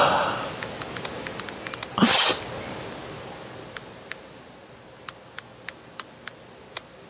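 One short burst of breath noise, a sniff or sharp exhale close to a headset microphone, about two seconds in, after a fading breath. Then near silence broken by faint, evenly spaced ticks.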